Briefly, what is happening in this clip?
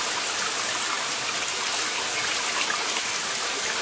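Steady rain falling in the jungle.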